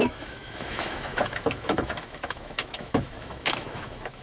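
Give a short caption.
Plastic centre-dash trim of a 2004 Ford F-150 being worked loose by hand: irregular clicks, knocks and rattles of the panel and its retaining clips, with a few sharper snaps.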